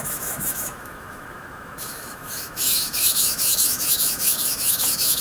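A 52100 carbon-steel knife blade is scraped back and forth across a 1000-grit waterstone in quick freehand strokes, about four a second, with a pause of about two seconds near the start. The sharpener takes the scratching sound as the sign that the bevel has reached the apex and that a small burr is probably forming.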